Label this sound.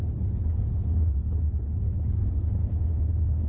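vehicle engine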